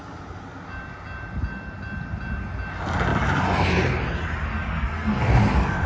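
Railroad crossing bell starts ringing about half a second in as the crossing signals activate. About halfway through, the rumble of the approaching Canadian Pacific freight train grows louder.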